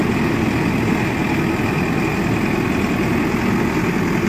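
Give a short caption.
Diesel engine of a JCB backhoe loader running steadily under load as it hauls a school bus through mud.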